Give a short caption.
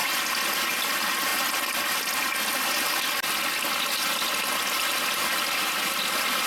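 Spring water running steadily in a small trickling flow.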